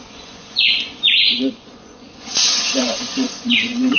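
A bird calls in repeated pairs of short, harsh notes, the second note of each pair lower than the first. About two and a half seconds in, a sharp snap is followed by a hiss that trails off over a second or so.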